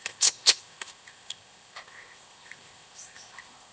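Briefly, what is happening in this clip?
A bird chirping in quick bursts of sharp, high notes, five or so bursts over the stretch, over a faint steady high hiss.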